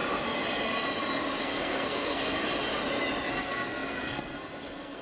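Empty freight flatcars rolling past, steel wheels squealing with several held high tones over the steady rumble of the cars. The sound drops away about four seconds in as the end of the train goes by.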